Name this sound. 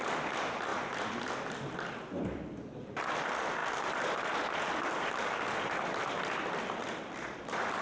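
applause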